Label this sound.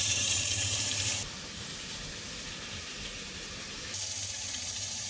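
water tap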